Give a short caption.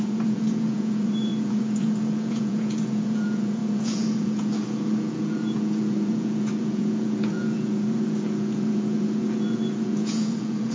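A steady low hum.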